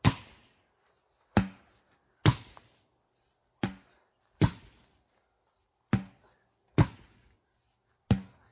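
Sledgehammers striking a large tractor tire, two people hitting in turn. There are nine heavy thuds at an uneven rate of roughly one a second, often falling in pairs.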